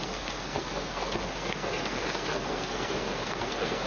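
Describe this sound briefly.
Hail coming down steadily: a dense patter of small, pea- to dime-sized stones hitting the ground.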